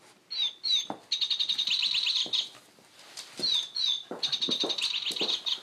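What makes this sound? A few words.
squeaky toy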